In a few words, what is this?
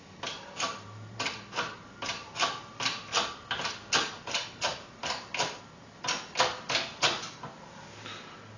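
tapping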